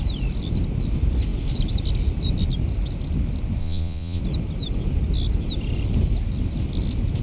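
Wind buffeting the microphone as a steady low rumble, with a small songbird singing a continuous run of short, quick high chirps over it.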